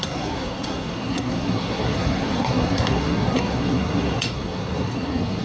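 Metal spoon clicking and scraping against a glass bowl a few times, with one sharper click about four seconds in. Under it is a steady low rumble that swells slightly about one and a half seconds in.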